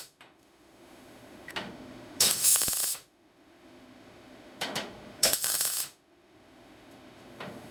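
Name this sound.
welder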